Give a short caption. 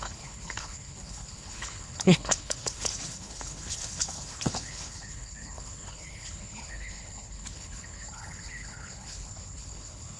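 Steady high-pitched drone of forest insects.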